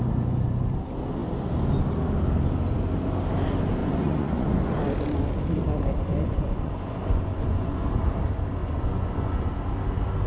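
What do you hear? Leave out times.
Honda Click 125i scooter engine running steadily while riding at cruising speed, with steady wind and road noise on the GoPro's foam-covered microphone.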